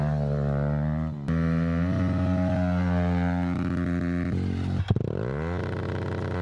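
Kawasaki KLX110 pit bike's small single-cylinder four-stroke engine running under throttle as it is ridden, its pitch rising and falling with the revs. About four and a half seconds in there is a sharp click, then the revs drop away and it settles to a steady idle.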